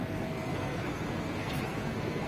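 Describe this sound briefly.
Steady street traffic noise: vehicles running on the road close by.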